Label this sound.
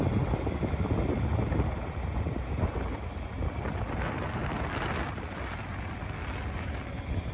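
tractor engine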